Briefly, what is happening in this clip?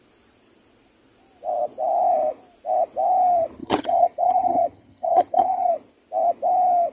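Spotted dove (tekukur) cooing.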